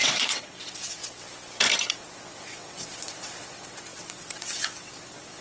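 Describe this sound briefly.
Small metal and plastic model-car parts clatter in a plastic tub in a few sharp knocks.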